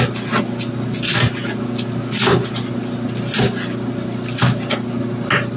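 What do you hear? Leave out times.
Chef's knife chopping kale leaves on a wooden cutting board.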